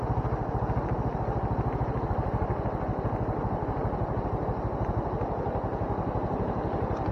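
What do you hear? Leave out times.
Motorcycle engine running steadily while the bike is ridden, its firing making a fast, even pulse, heard close up from a camera mounted on the bike.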